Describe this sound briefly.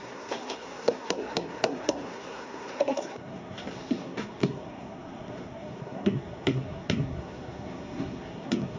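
Blacksmith's hammer striking a red-hot steel cross on an anvil, in quick runs of blows with short pauses between.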